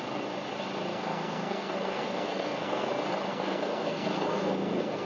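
Helicopter running, cutting in suddenly as a loud, steady rush of rotor and engine noise with a thin high whine above it.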